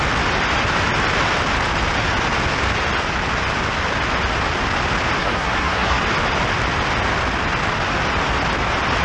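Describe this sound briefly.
Motorcycle cruising at a steady speed: a constant rush of wind over the camera microphone mixed with road noise.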